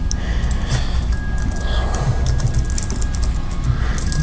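Computer keyboard typing: a run of irregular keystrokes as code is entered.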